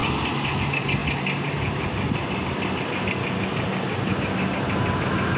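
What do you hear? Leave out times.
Diesel engine of a truck-mounted concrete boom pump running steadily, with a low hum and a fast, even clatter.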